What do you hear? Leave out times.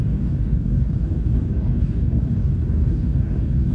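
Jet airliner cabin noise while taxiing.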